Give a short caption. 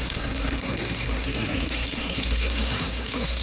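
Electric arc welding on a steel truck spring-balance pin held in a lathe chuck: a steady crackling hiss from the arc. The hiss drops out briefly a few times when the arc stops.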